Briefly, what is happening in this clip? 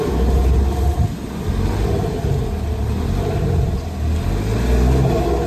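Jeep Renegade's engine running at low speed, heard from outside the car, its pitch rising and falling a few times.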